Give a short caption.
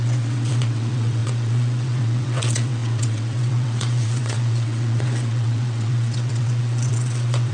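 Scissors snipping through the layers built up around a slipper sole, cutting away the excess. The snips are short, sharp and irregular.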